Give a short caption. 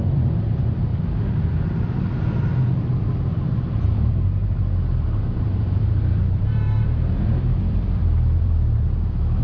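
Off-road vehicle's engine droning steadily on the move, with tyre and road noise underneath.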